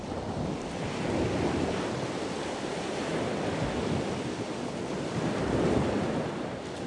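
Sea waves washing steadily, swelling and easing every few seconds.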